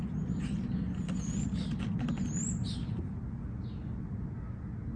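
Small birds chirping outdoors: several short high chirps in the first three seconds, some sliding upward, then a few fainter ones, over a steady low rumble.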